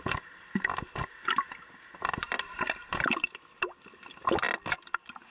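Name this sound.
water splashing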